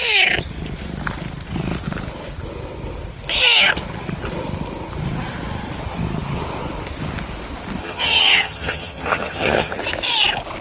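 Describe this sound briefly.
Tortoiseshell cat meowing while being stroked.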